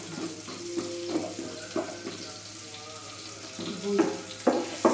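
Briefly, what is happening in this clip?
Garlic sizzling as it sautés in butter in a large metal pot, being browned.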